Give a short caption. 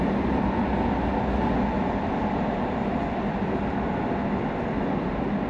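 Tobu 9000-series EMU (set 9152) running through the subway tunnel, heard from inside the car: a steady rumble of wheels and tunnel noise under the whine of its GTO-VVVF inverter and traction motors.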